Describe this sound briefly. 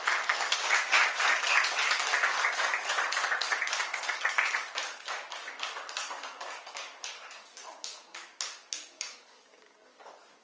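A group of children clapping.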